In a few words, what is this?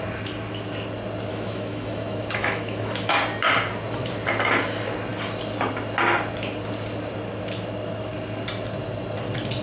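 steel plate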